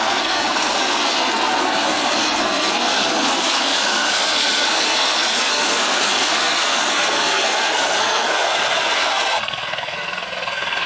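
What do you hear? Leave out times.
Airbus H130 (Eurocopter EC130 T2) helicopter coming in to land: steady rotor chop and turbine noise that grows louder as it nears.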